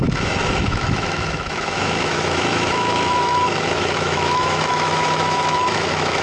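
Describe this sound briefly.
Small live-steam engine and boiler plant of a model steamboat running steadily.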